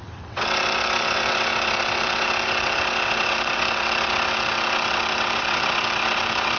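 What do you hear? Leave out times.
Cordless handheld air compressor inflating a bicycle tire.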